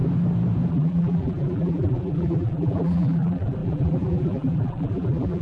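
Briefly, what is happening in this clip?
Roller coaster train running along its steel track, a steady low rumble of wheels on the rails with occasional small clacks.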